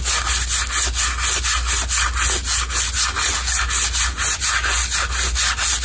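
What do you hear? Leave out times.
1984 Donruss cardboard baseball cards being thumbed through one by one by hand, a faint, quick, even run of soft flicks and rubs as each card slides off the stack.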